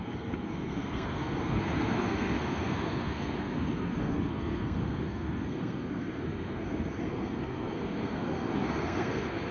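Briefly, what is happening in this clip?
Ocean surf breaking and washing up a sandy beach, swelling in a few slow surges, with wind rumbling on the microphone.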